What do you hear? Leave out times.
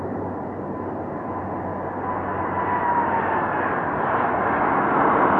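Twin-engine Airbus A330 jet airliner landing. A high engine whine slides a little lower over a steady jet roar, and the roar grows louder after touchdown.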